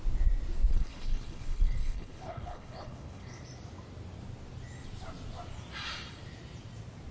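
Outdoor garden ambience. A low rumble runs for about the first two seconds, with faint short bird chirps throughout and a few brief distant animal calls, the clearest about six seconds in.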